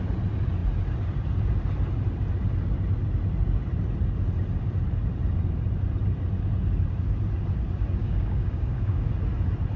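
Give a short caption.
Steady low rumble inside a moving car's cabin as it drives with its tyres running through floodwater.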